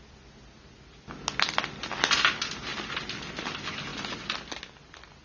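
Crinkling and crackling of a plastic snack pouch of bacon bits being opened and emptied. A dense run of crackles starts about a second in and lasts about three and a half seconds.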